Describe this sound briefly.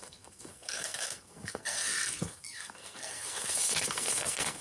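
Writing on a sheet of paper, a light scratching.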